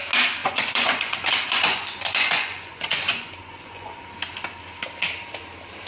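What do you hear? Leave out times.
A run of sharp clattering knocks in a stainless steel kitchen sink.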